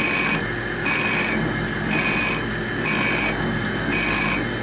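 Surface grinder running, with a high-pitched ringing hiss that comes on for about half a second once every second as the wheel passes back and forth across a soft-metal test piece on a light finishing cut.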